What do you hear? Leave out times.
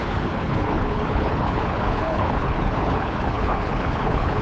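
Steady low rumble of outdoor urban background noise, with a few small clicks late on.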